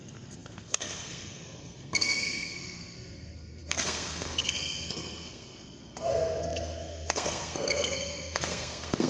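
Badminton rackets striking a shuttlecock in a fast rally, a series of sharp hits about a second apart, several with a brief ringing ping from the strings. Between hits come short squeaks of court shoes on the mat, and the hits echo through the hall.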